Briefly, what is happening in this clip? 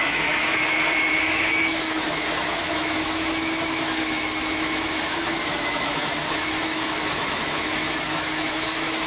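Electric diamond core drill on a rig stand running steadily under load as its core barrel cuts into concrete.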